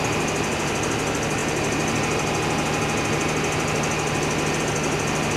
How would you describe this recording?
This is the biggest dump of Belgium. Here, a big noisy engine is turning.